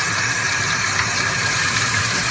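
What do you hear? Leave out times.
Sink faucet running steadily, water pouring onto a puppy being rinsed in the sink and splashing into the basin.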